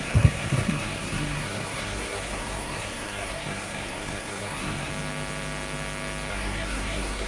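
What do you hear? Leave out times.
Steady electrical mains hum with many overtones. A few brief low thumps stand out.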